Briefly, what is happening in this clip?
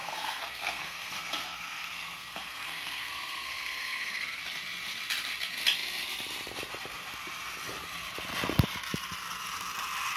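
Battery-powered Tomy Thomas toy train's small electric motor and gearbox whirring steadily as it runs along plastic track, with frequent sharp clicks and clacks of plastic parts.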